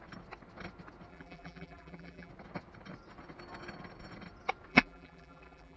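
Hand tools clicking and rattling as a spark plug is worked out of the engine. Two sharp clacks come a little after four and a half seconds in.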